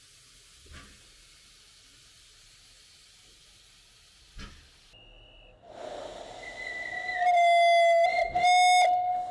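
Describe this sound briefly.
Prussian T7 steam locomotive No 12, built 1903, hissing steam steadily.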